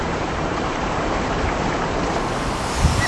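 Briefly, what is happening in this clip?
Steady rush of flowing river water.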